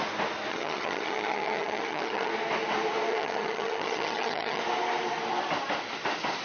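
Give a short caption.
Kintetsu Vista Car limited express running past close by, its wheels clicking rapidly over rail joints, with an electric motor whine that rises in pitch as it gets louder.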